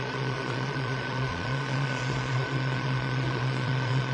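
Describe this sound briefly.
Creality Ender 3 V2 3D printer printing: the stepper motors hum and buzz, changing as the bed and print head move, over a steady high fan whine and hiss.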